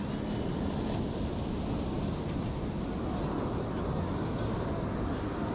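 Surf breaking and washing onto the beach, a steady rushing noise, with wind buffeting the microphone.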